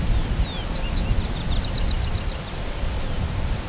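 A small bird singing one short phrase, about two seconds long: a few slurred high notes, then a quick run of sharp chips. A low rumble runs underneath.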